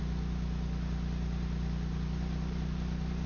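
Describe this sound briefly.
Nissan 300ZX (Z32) VG30DE V6 engine idling steadily.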